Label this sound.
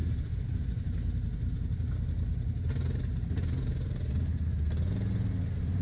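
ATV engine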